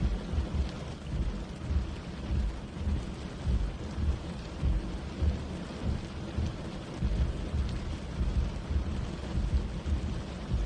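Rain falling steadily, with a fluctuating low rumble underneath.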